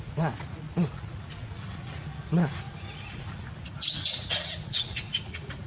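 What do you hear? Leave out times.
Insects droning at a steady high pitch.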